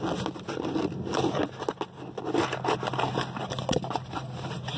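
Small cardboard box being opened by hand, its flaps pulled apart: irregular crackles, clicks and scrapes of cardboard.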